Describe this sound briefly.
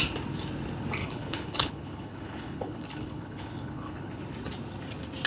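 Close-miked eating sounds of a man eating chicken biryani by hand: wet lip smacks and chewing clicks scattered throughout.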